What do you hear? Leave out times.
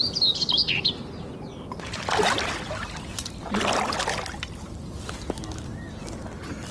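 A hooked carp splashing and thrashing at the surface near the bank while being played in, in three short splashes.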